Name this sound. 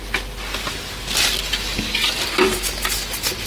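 plastic bag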